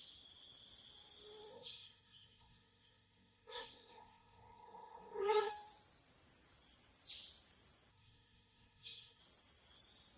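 Tropical forest insects droning steadily at a high pitch. Over the drone, a short falling chirp repeats about every two seconds, and a brief low pitched call comes near the middle.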